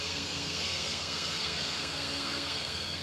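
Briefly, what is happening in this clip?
Hitachi excavator's diesel engine running steadily as its long-reach boom and arm are raised and lowered hydraulically.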